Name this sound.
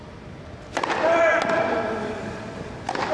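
tennis ball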